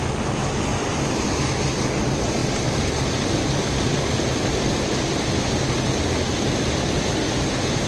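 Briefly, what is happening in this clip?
Fast river rapids rushing steadily close to the microphone, a continuous even wash of water noise.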